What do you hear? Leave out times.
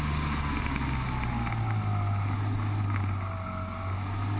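Electric motor and propeller of an E-flite Apprentice 15e RC plane heard from on board in flight: a whine that rises and falls in pitch with the throttle.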